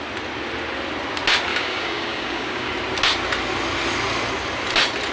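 Hand staple gun firing three times at an even pace, a sharp snap about every second and three quarters, driving staples through a motorcycle seat cover into the plastic seat base.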